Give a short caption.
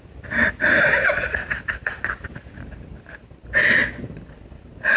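Wheezing, gasping breaths in several separate bursts.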